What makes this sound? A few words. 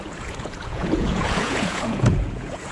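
kayak paddling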